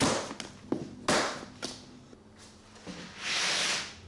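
Plastic packing straps on a solar panel's cardboard shipping box snapping as they are cut: two sharp snaps about a second apart with lighter clicks between. Near the end, a longer scraping rustle of cardboard as the panel is pulled from the box.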